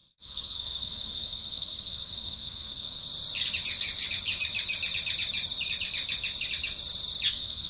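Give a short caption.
Steady high-pitched insect drone.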